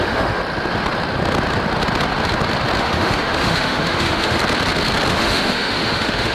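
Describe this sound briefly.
MZ ETZ 301's single-cylinder two-stroke engine running as the motorcycle is ridden along the road, mixed with wind rush on the camera microphone.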